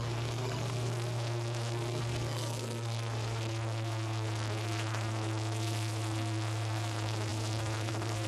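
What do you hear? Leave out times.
Massey Ferguson MF 1155 diesel tractor engine under full load as it drags a tractor-pulling sled, a loud steady drone that holds its pitch.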